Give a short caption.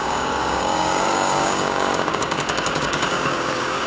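Moped engine approaching and passing close by, growing steadily louder as it nears, its pitch wavering as the throttle changes.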